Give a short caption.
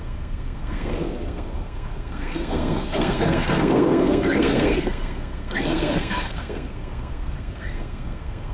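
Redcat Landslide RC truck's brushless electric motor whining up and down in about five bursts of acceleration, its pitch rising and falling with each throttle blip, with the tyres running over dirt and grass.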